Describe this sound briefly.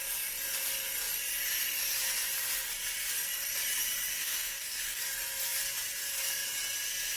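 Rotary electric shaver running steadily with a constant motor whine, its cutting noise shifting a little as the head moves over the stubble of the cheeks and chin.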